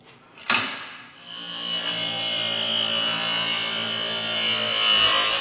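Bench grinder running and grinding the steel tip of an old screwdriver, shaping it into a rounded point for a homemade lock-strip tool. The grinding starts about one and a half seconds in, over the motor's steady hum, after a single sharp knock just under a second in.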